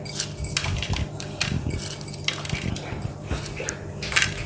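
Crispy fried shallots pinched from a small glass bowl and sprinkled over fried fish: faint, scattered crisp rustles and light clicks.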